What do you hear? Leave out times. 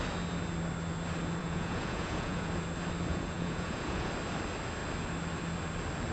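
Electric motor and propeller of a Pelikan Gama 2100 electric motor glider, heard from a camera on the model: a steady motor whine over rushing air. The motor slows.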